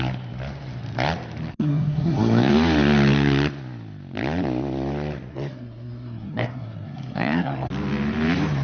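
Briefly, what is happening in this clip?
Dirt bike engine revving up and dropping off again and again as the rider accelerates around a motocross track, with the sound breaking off abruptly several times.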